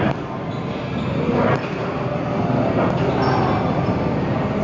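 Kicks and gloved punches landing on a hanging heavy bag: three hard thuds about a second and a half apart, over a steady background rumble.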